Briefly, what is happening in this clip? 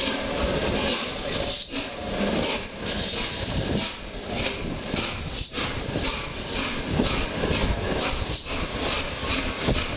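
Peppercorn A1 Pacific steam locomotive 60163 Tornado pulling away with a steady hiss of steam, its exhaust beats coming faster and faster as it gathers speed. In the later part its coaches roll past with a steady low rumble and wheel clatter.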